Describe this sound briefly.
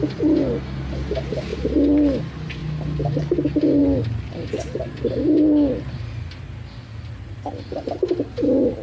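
Domestic pigeon cooing.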